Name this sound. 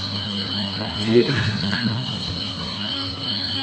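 insect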